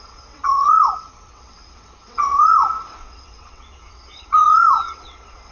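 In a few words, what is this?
bird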